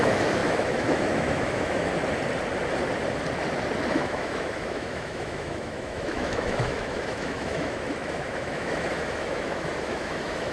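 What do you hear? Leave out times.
Sea waves surging and washing over the rocks of a shoreline just below.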